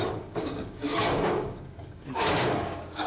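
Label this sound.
plastic bag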